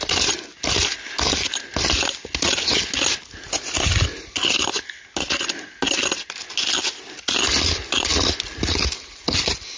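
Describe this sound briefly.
Digging into loose, rocky bedrock with a rock pick and gloved hands.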